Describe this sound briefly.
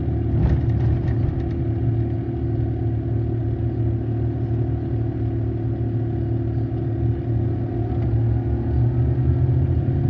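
Steady low rumble of tyres and engine heard from inside a moving car.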